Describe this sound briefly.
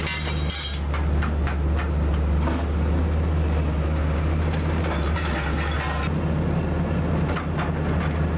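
Excavator diesel engine running steadily while its hydraulic grab-and-shear attachment picks up and drops scrap metal.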